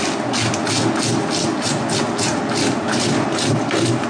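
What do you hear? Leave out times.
Scales being scraped off a whole fish, sold as razor fish, with a hand tool.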